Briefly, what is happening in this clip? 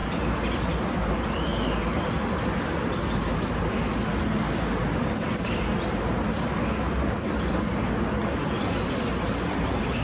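Small birds chirping on and off over a steady low background rumble.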